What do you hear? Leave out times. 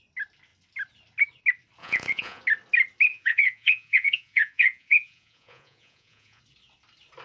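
Yellow-vented bulbul (trucukan) in a cage singing in full voice.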